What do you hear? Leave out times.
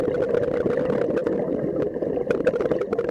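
Muffled underwater sound picked up by a submerged camera.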